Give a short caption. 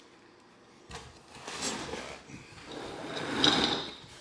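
Hands rummaging in a cardboard shipping box.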